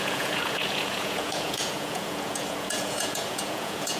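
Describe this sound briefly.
Hot noodle cooking water poured from a pot through a metal mesh strainer into a glass measuring jug.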